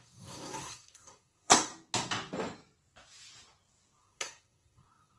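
Handling noises: two sharp clicks about three seconds apart, with short rustling and knocking sounds around them.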